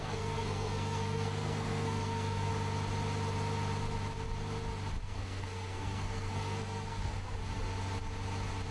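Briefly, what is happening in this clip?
Lamborghini Veneno's 6.5-litre V12 idling steadily, its pitch shifting slightly a few times.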